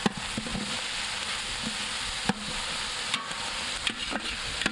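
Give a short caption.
Onions, tomatoes and green chillies sizzling in hot oil in a large metal pot, stirred with a metal slotted ladle that scrapes and clicks against the pot.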